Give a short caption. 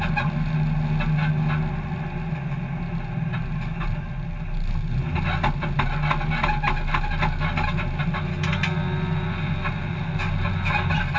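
Hot hatch race car's engine running at steady low revs, heard from inside the cabin as the car is driven slowly.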